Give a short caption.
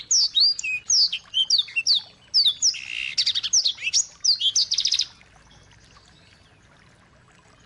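A small songbird singing loud, rapid strings of sharp chirps and trills, in three long runs broken by two pauses.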